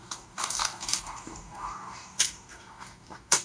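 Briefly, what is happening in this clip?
Close-miked eating sounds of cooked crab: chewing and sucking out crab meat, with irregular sharp clicks and crackles as the shell is bitten and worked apart.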